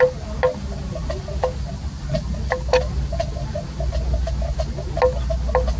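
A small bell clinking irregularly: sharp knocks, each with a brief ring at the same pitch, about a dozen in all, the loudest near the start, about two and a half seconds in and about five seconds in. A low steady rumble runs underneath.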